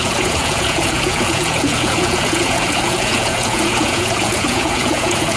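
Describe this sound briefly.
Koi pond water trickling and splashing in a steady, unbroken flow.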